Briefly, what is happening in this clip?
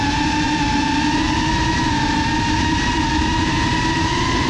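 FPV quadcopter's motors and propellers whining at a steady pitch in cruising flight, over a rough rushing noise.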